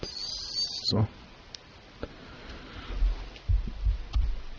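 Computer mouse clicks as a few thin ticks, and several dull low thumps on the desk in the second half, which are the loudest sounds; one short spoken word comes about a second in.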